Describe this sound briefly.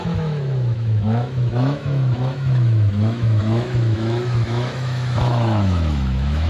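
Off-road competition 4x4's engine revving, its pitch rising and falling repeatedly as the driver works the throttle.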